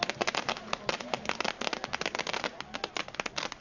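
Fireworks tower (castillo) going off: a rapid, irregular string of sharp firecracker bangs, many a second.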